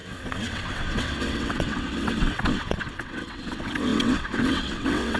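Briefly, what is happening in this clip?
Dirt bike engine revving up and down over and over as the throttle is worked, with many sharp knocks and clatters from riding over rough ground.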